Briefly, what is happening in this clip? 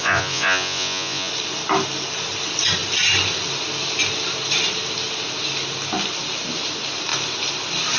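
Chopped onion and green chillies sizzling in hot oil in a pan.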